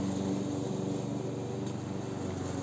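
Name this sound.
lawn mower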